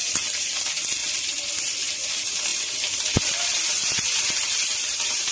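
Sliced onions sizzling in hot oil in a frying pan, a steady hiss, with a few sharp knocks of the spatula against the pan as they are stirred.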